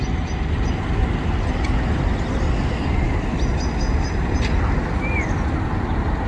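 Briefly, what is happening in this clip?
Steady low outdoor rumble with a few short, high bird chirps and whistles scattered through it.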